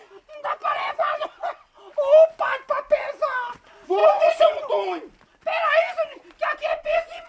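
Speech only: voices talking in bursts with short pauses, and no other sound.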